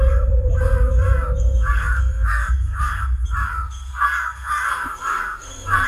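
Birds cawing over and over, short harsh calls about twice a second, over a steady low rumble.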